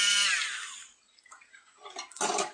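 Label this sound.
milk frother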